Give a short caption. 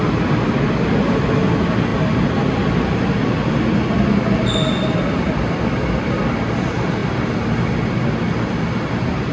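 Seoul Subway Line 9 train running into the station and slowing to a stop, heard through closed platform screen doors: a steady rolling rumble with a falling whine as it slows, and a brief squeal.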